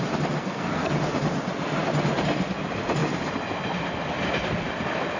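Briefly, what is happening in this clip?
JR West 115 series 3000-subseries four-car electric train passing close by: wheels clacking over the rail joints over a steady low hum.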